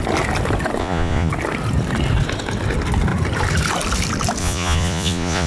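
Shallow seawater sloshing and splashing around wading legs, with scattered small splashes and drips, more of them in the second half.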